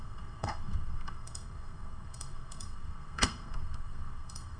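About a dozen scattered, irregular clicks from a computer mouse and keyboard while editing in 3D software, the loudest about three and a half seconds in, over a faint low rumble.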